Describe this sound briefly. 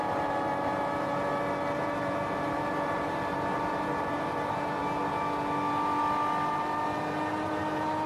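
Porsche race car engine at high revs under full throttle, with wind rush.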